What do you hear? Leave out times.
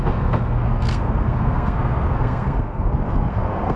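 Steady outdoor rumble of road traffic.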